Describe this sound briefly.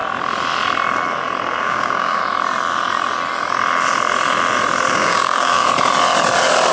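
Twin engines of a quarter-scale RC Beech 18 model airplane droning on a low pass.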